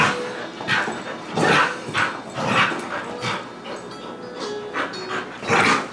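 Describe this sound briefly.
Dog barking in short, single barks during play, about ten of them at uneven intervals.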